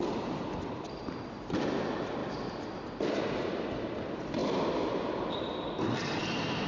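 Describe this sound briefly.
Tennis ball struck by rackets in a rally on an indoor court. The first hit.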